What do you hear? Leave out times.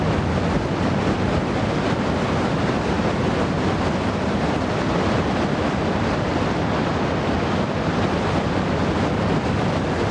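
Heavy whitewater rapids rushing loudly and steadily, an unbroken wash of churning water.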